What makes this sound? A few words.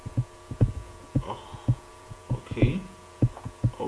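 clicks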